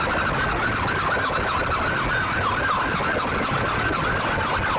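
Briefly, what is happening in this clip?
Siren-like warbling tone blasted at full volume through a large bank of horn loudspeakers on a DJ sound rig, over crowd noise.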